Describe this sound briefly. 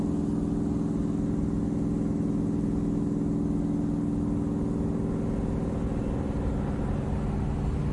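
Ford SVT Lightning pickup's supercharged V8 revving and pulling away, with a steady high whine over the engine note.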